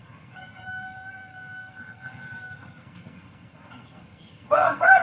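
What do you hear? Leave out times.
Roosters crowing.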